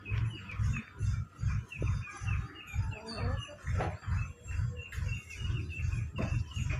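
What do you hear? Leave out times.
Small birds chirping.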